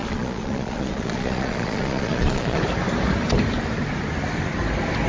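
Steady rumble of road traffic, with two short knocks about two and a half and three and a half seconds in, the second one louder.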